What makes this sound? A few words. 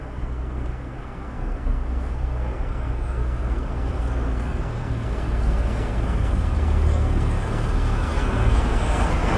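traffic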